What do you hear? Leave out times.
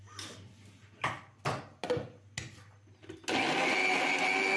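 Electric mixer grinder (mixie) churning malai (milk cream) with water to make butter.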